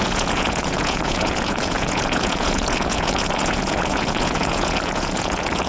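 Hot pot of motsunabe in white miso broth simmering, a dense, steady crackle of many small bubbles.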